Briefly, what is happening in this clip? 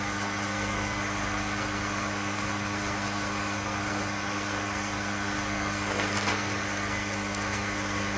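Steady electrical mains hum.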